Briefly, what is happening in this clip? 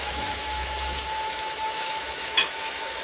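Crumb-coated chicken thighs and eggplant fingers frying in hot oil, a steady sizzle.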